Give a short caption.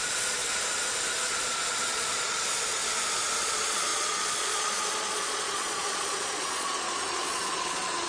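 Large band sawmill running as it cuts a big mango wood log: a steady, loud mechanical noise with a whine that slowly falls in pitch over the whole stretch.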